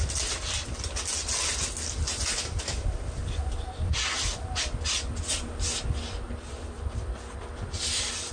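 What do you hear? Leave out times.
Loose craft moss being brushed and swept off a work surface by hand: irregular rustling, brushing swishes.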